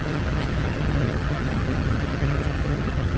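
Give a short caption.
Steady city street noise in the rain: a low rumble of passing traffic under an even hiss.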